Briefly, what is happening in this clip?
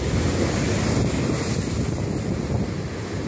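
Sea waves surging and breaking against rocks and the wall of a seaside saltwater pool.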